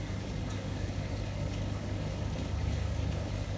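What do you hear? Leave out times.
Steady low hum with constant bubbling from a row of air-driven aquarium sponge filters, air streaming up their lift tubes and breaking at the water surface.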